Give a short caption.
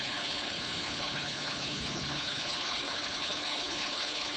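Diesel engine of heavy machinery running steadily with an even, unbroken drone.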